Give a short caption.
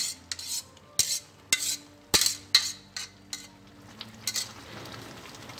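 A metal spoon scraping and knocking against a metal strainer and an aluminium pot as semi-cooked rice is spooned out and spread in a layer for biryani.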